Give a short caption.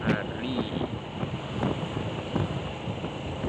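Wind buffeting a microphone on a moving motorcycle, loud and unsteady, over the running of a Honda Supra X 125's single-cylinder engine on a wet road.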